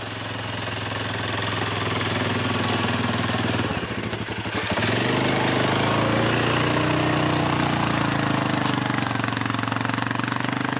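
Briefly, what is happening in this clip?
Suzuki King Quad 750 ATV's single-cylinder engine running as the tracked quad plows and drives, its pitch rising and falling with the throttle.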